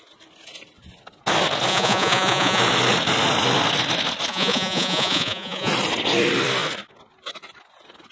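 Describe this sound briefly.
Light scraping and rustling of garden debris.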